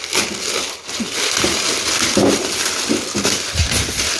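Gift wrapping paper and a plastic wrap crinkling and rustling in irregular bursts as a present is pulled open by hand.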